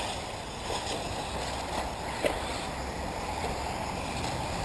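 1/8-scale electric RC off-road buggies running on the track, a steady noisy whir of motors and tyres, with a couple of brief knocks.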